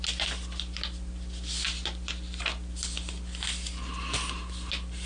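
A sheet of paper rustling and crackling softly as it is folded and a crease is pressed down with the fingers: a string of short, scattered crinkles over a faint steady hum.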